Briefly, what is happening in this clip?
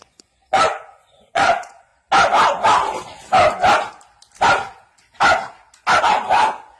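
Dog barking over and over.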